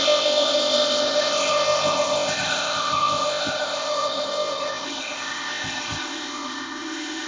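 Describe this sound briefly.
CNC router spindle running steadily as its cutter carves a wooden door panel, a machine whine made of several steady tones over a haze of cutting noise.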